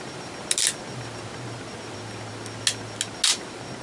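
A few short, crisp clicks and crackles from the clear plastic carrier sheet of a rub-on transfer as fingers peel it up and press it back down. There is a small cluster just before a second in and three more near the end, the last the loudest.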